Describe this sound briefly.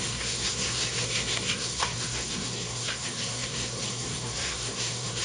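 A stiff hand scrub brush scrubbing back and forth over the skin of a large olive flounder under running tap water, a continual rapid scratching over a steady low hum.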